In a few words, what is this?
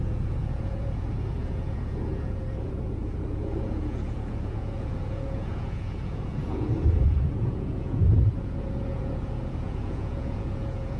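ferry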